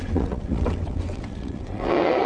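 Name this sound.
car radio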